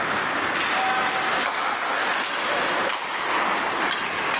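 Ice hockey play on a rink: skate blades scraping and hissing on the ice, with sharp clacks of hockey sticks striking the puck or each other several times.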